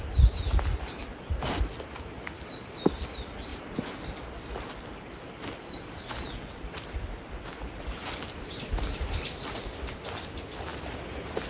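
Songbird singing short warbling phrases every few seconds, with a quicker run of rising notes near the end. Faint, with a few low thumps and light clicks alongside, the strongest in the first two seconds.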